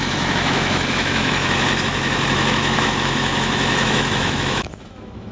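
Bus engine idling close by, a steady low hum with mechanical noise, which cuts off abruptly about five seconds in.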